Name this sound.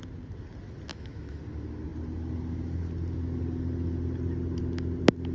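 vehicle engine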